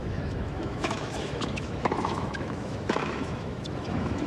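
Tennis ball struck by rackets on a hard court: a serve about a second in, then a sharp hit roughly every second as the rally goes on, over the steady hiss of an old broadcast.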